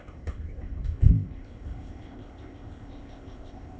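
Low rumbling with a few faint knocks, building to one heavy thump about a second in.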